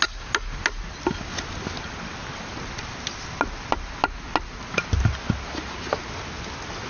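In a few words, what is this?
knife carving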